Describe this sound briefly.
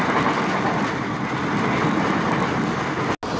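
Steady running noise of a moving passenger train heard from a coach window: wheels rolling on the rails and rushing air.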